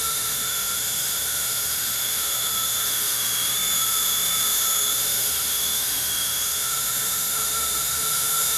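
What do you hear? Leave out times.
Blackspyder XT micro RC helicopter's electric rotor motors whining steadily as it flies around the room, the pitch wavering slightly as the throttle changes.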